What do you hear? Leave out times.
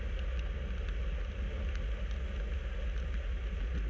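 Wind rushing over the microphone of a camera mounted on a road bike moving at about 35–39 km/h, with a steady low rumble of tyres on asphalt.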